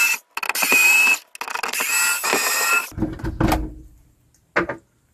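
Electric screwdriver running in three short runs, a whining whir, as it backs out the screws holding a MaxxFan roof fan. It is followed by a few low thumps and a click as the loosened plastic fan housing is handled.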